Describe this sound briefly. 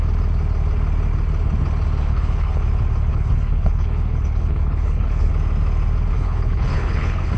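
A motor vehicle's engine running steadily with a low drone.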